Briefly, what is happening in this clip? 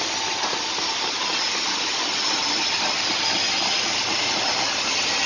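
Mobile inclined belt conveyor with a chevron-cleated rubber belt running empty.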